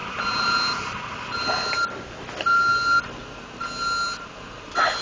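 Distant vehicle back-up alarm beeping steadily, about one high beep a second, with a short rustle near the end.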